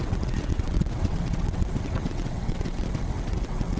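Wind buffeting the microphone on an open boat, over a steady low rumble.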